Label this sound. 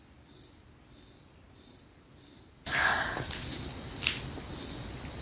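cricket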